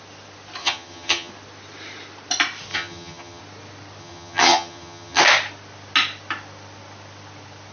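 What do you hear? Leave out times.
Garrard SL65B record changer cycling: a string of mechanical clicks and knocks.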